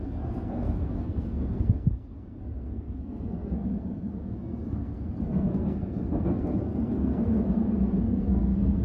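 London Underground S7 Stock train running, heard from inside the carriage: a steady low rumble that dips briefly about two seconds in and grows louder from about five and a half seconds in.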